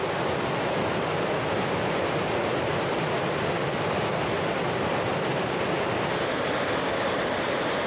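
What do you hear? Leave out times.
Whitewater of the Maligne River rushing and cascading through the canyon.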